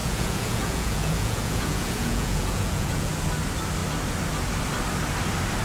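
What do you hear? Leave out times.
Steady rushing of a shallow stream flowing between concrete and stone walls.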